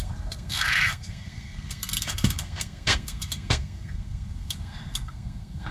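Spinning fishing reel clicking and ratcheting in irregular bursts as the angler works a big hooked fish on a bent rod, with a short hissy burst about half a second in.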